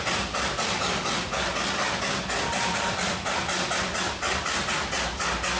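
Darjeeling Himalayan Railway steam locomotive, a small B-class 0-4-0 saddle tank, chuffing in a quick, even rhythm of about five exhaust beats a second. It is working hard under the load of a heavy three-car train on the climb to Ghum.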